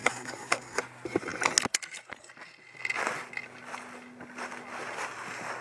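Irregular crackling and scraping of a player moving on foot through dry brush and leaves: a dense run of sharp snaps for about two seconds, then softer rustling after a brief lull.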